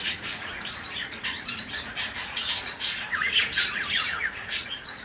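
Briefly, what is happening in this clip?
Caged Eurasian siskins chirping and twittering in many short, high notes, with wing flutters as a bird flies across the cage.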